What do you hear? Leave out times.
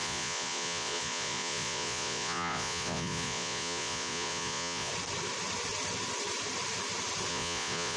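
Steel spoon stirring and scraping sliced potatoes and green beans around a steel pot, with the frying sizzle of the spiced mixture underneath.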